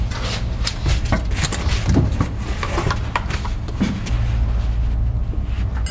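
Scattered clicks and knocks from hands and tools being handled, over a steady low hum that gets stronger about four seconds in. About six seconds in there is a brief metallic ring.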